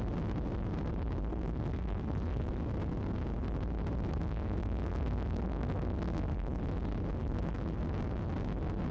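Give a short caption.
Loud, steady cabin noise inside a Boeing 737 on final approach: a rumble of engines and rushing air, heaviest in the low end and unchanging.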